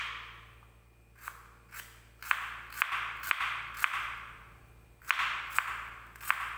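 Kitchen knife slicing shallots on a wooden cutting board. Each cut gives a crisp tap of the blade on the board with a short rasp, about a dozen cuts in irregular runs.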